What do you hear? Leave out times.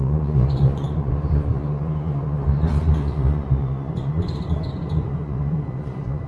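Passenger-cabin running noise of a Pesa Twist 147N low-floor tram.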